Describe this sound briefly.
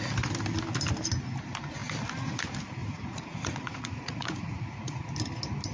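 Light, irregular metallic clicks and taps of hand tools against an alternator rotor's claw poles and coil wire as the broken field-coil wire is pushed into place.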